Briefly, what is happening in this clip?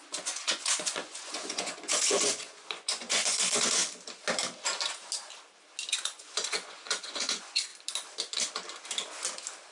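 Cordless impact wrench running wheel lug nuts onto a UTV's front hub in several short bursts of rapid clatter.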